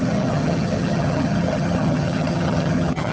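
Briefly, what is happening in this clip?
Military helicopter hovering low overhead.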